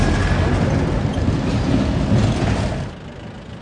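An SUV driving past close on a dirt road, its engine running and its tyres crunching over the gravel with some rattling. The sound cuts off suddenly about three seconds in, leaving a quieter steady background.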